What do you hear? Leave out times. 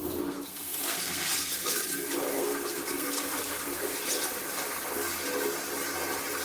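A 1950s "Standard" Expello wall urinal flushing: a short click.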